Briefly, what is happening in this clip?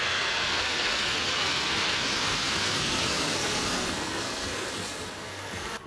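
Rough sea surf washing onto the beach.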